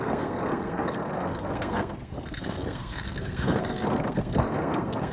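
Steady rushing noise of wind and sea around an open fishing boat, with a low rumble underneath.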